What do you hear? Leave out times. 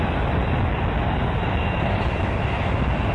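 Jet airliner engines at takeoff thrust, a loud steady roar, with the jet blast gusting over the microphone and blowing sand across the beach.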